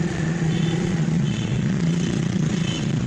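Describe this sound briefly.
A motor running nearby, a steady low drone.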